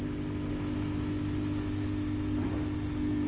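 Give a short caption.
Motorbike engine running steadily under way.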